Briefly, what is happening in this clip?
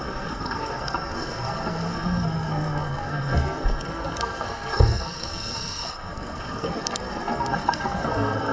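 Scuba diver's regulator breathing underwater.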